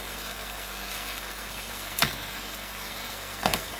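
A pot of pepper sauce simmering, with a steady bubbling sizzle. A metal spoon clinks against the pot twice, about two and about three and a half seconds in, as pieces of fish are scooped out.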